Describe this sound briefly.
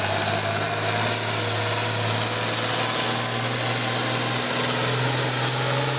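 International Harvester diesel pulling tractor running at full throttle under load as it drags the weight sled.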